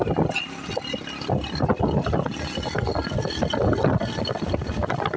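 Wind buffeting the microphone in uneven gusts over a low rumble.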